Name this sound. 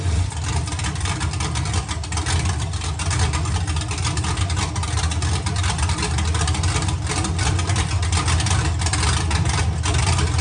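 car engine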